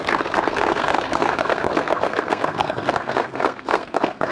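A crowd of guests applauding, with dense, steady clapping.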